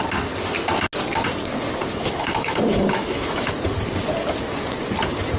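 Wooden spatula stirring chopped beans in a non-stick kadai: soft scrapes and scattered light taps against the pan.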